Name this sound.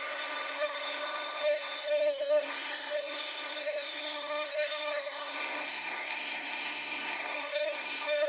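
CNC router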